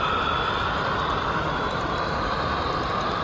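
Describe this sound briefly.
Model freight train running on a layout: a steady mechanical drone from the locomotives' motors and the wheels on the track, with slowly wavering higher tones.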